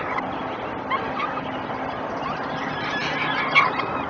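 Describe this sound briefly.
Peregrine falcon chicks begging for food.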